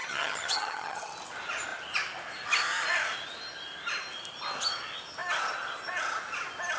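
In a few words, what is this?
songbirds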